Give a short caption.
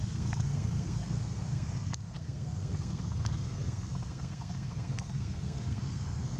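Steady low outdoor background rumble.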